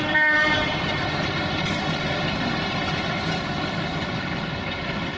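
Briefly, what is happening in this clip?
Horn of a CFR 060-DA1 (LDE2100) diesel locomotive.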